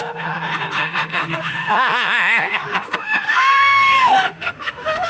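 A group of women laughing and chattering. There is a loud burst of laughter about two seconds in and a long, high-pitched voiced cry near four seconds.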